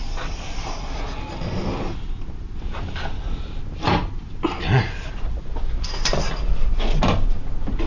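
A drywall T-square being shifted and pressed against a drywall sheet overhead while lines are marked along it: scraping and rubbing with several sharp knocks, the loudest about four seconds in.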